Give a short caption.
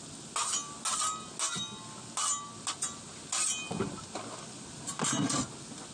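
Metal spatulas scraping and clacking on the steel top of a Blackstone griddle as potatoes, sausage and bacon are chopped and turned: a few light taps.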